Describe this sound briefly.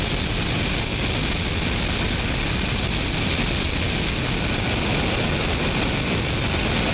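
Su-25 attack jet in flight: a steady, loud rush of jet engine noise and airflow, picked up by a camera mounted under the wing.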